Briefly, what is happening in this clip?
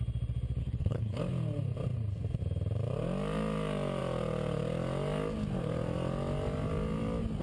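A 2010 Kawasaki ER-6N's 649cc parallel-twin engine idles just after starting.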